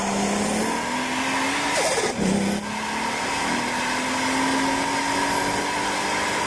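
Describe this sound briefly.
Nissan R32 Skyline's turbocharged RB25DET Neo straight-six accelerating hard, its pitch climbing steadily through each gear, with two upshifts.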